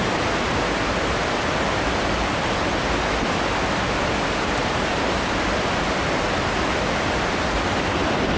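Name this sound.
owl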